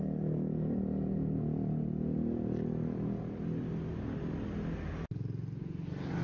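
A motor vehicle engine running close by, a steady hum. After a cut about four and a half seconds in, the hum is weaker and wind noise on the microphone rises near the end.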